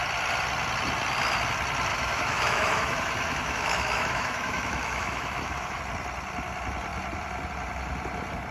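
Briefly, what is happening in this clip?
John Deere 7800 tractor's six-cylinder diesel engine running.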